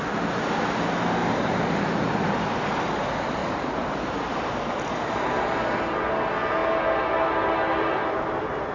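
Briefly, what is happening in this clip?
Norfolk Southern coal train's diesel locomotives approaching, the lead unit sounding its horn.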